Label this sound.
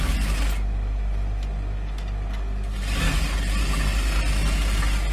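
sewing machine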